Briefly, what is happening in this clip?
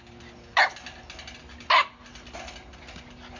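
Husky puppies barking: short, high-pitched barks in small clusters with pauses between, a dozen or more in all.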